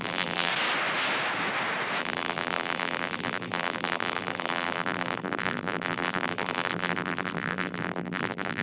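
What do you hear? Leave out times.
Wind buffeting the microphone of a moving two-wheeler.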